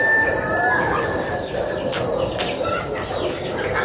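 Steady high-pitched insect chorus, with one brief high call near the start.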